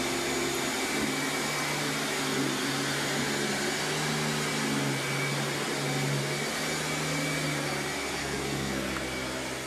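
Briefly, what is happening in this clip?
Steady loud whooshing noise with a low hum under it, the hum shifting in pitch now and then, like a motor-driven appliance running.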